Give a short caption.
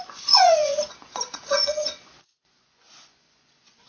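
Half-border collie whining.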